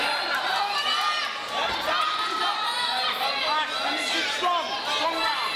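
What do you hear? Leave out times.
Boxing crowd shouting and cheering without a break, many voices calling out over one another.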